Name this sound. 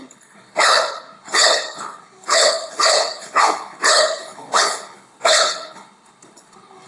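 dog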